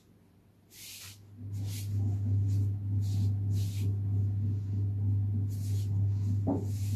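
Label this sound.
hum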